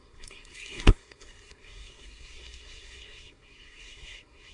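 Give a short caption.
Insects droning steadily in a high, even pitch, with a few faint bird chirps.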